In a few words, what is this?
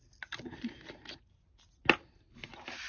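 plastic beads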